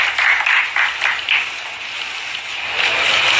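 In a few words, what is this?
applause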